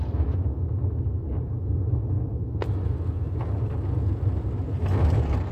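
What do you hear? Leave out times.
Steady low rumble of a car's engine and tyres, heard from inside the cabin while driving.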